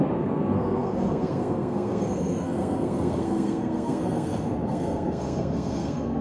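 Munich U-Bahn Type C train running, heard from inside the car: a steady rumble with a faint whine slowly falling in pitch. Thin high wheel squeals come and go from about two seconds in.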